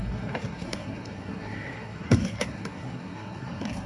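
A few scattered light clicks and taps of hands handling a plastic tape runner against cardstock on a desk, with one louder knock a little over two seconds in.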